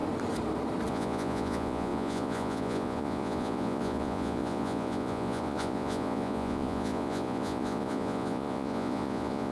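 Paintbrush stroking oil paint onto canvas: a string of short, light scratchy ticks over a steady low hum.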